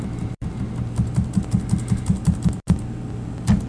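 Computer keyboard keys clicking: a quick, even run of about a dozen keystrokes in the middle, then one louder click near the end, over a low steady hum.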